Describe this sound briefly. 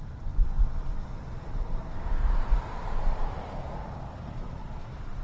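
Outdoor ambience.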